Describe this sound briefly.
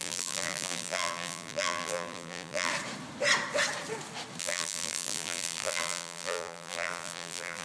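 A pit bull making short, irregular barking sounds while hanging on and tugging at a springpole rope, its feet scuffing dry leaves.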